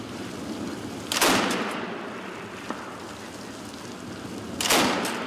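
Pedestal-mounted naval heavy machine gun firing at a sea mine: two loud reports, each with a short echoing tail, about three and a half seconds apart, over a steady background rush of wind and sea.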